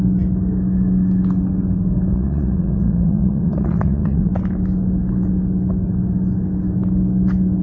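A steady low machine hum, even in pitch throughout, with scattered faint clicks of footsteps.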